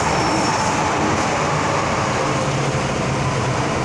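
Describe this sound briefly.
Inside an MTR M-Train carriage running at speed through a tunnel: a steady rumble of wheels on rail and running gear, with a faint held whine.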